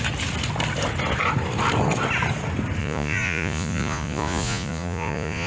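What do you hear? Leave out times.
Dogs making small noises, with a few short calls.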